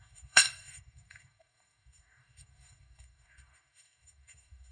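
Metal spoon stirring chopped fruit in a glass bowl: soft, irregular scraping, with one sharp ringing clink of spoon against glass about half a second in.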